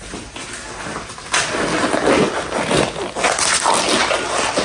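Close rustling of nitrile gloves being pulled onto the hands, with a couple of sharp snaps, the loudest about three and a half seconds in and another near the end.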